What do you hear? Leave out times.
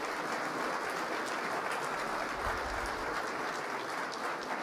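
Audience applauding: many hands clapping at once, steady.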